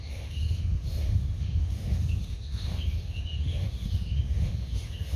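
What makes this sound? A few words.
birds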